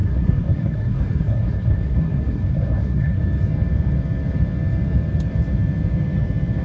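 Inside the cabin of a Boeing 737-800 on its takeoff roll: its CFM56-7B turbofans running at high thrust, a steady heavy rumble with steady engine tones above it.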